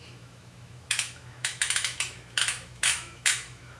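About a dozen sharp plastic clicks in small groups as a Marc Jacobs lip gloss stick is handled and opened: the cap coming off and the tube being worked.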